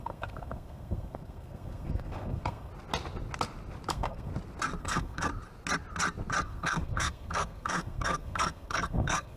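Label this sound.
saw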